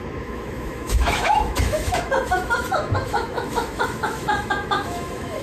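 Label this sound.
laughter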